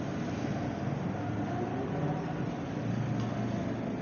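Steady low background rumble, like a fan or distant traffic, with a faint click about three seconds in.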